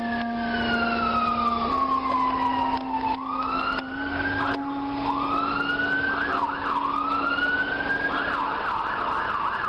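Emergency vehicle siren in a slow wail, rising and falling over several seconds, then switching to a fast yelp of about three sweeps a second near the end. Under it a low steady tone holds, stepping up in pitch twice.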